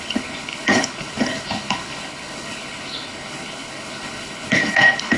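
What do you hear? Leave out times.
A metal serving spoon clinking and scraping against a ceramic bowl and a glass plate as curry sauce is ladled over rice.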